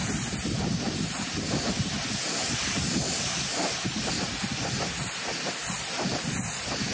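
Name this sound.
pressure washer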